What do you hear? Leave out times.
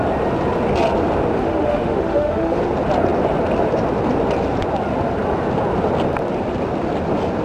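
Large crowd of marchers: a steady murmur of many low voices and movement, with no single voice standing out.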